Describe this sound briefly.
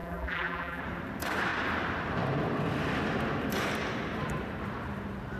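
Paintbrushes flicked hard to spatter paint.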